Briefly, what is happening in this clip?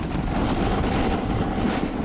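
Wind rushing over the microphone during a fast snowboard descent, with the board sliding over packed piste snow.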